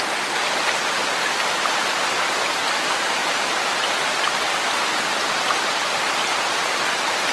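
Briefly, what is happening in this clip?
Heavy rain falling steadily: an even, unbroken hiss of drops.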